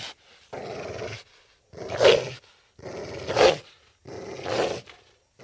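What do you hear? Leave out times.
Wolf growling and snarling in a rapid series of short, rough bursts.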